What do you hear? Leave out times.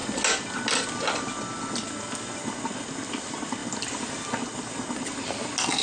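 Kimchi stew bubbling steadily in a lidded pot on a portable gas burner, with chopsticks clicking against the takeout tray and dishes now and then.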